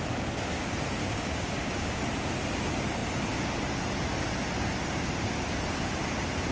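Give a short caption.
Fast mountain river running over boulder rapids: a steady, unbroken rush of white water.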